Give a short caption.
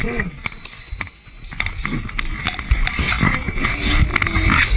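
Futsal being played on a hard indoor court: sharp knocks of the ball being kicked and running footsteps, with players shouting short calls to each other.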